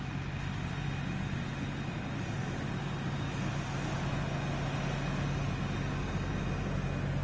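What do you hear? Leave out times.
LS compact tractor's diesel engine running steadily as the tractor drives off and comes back.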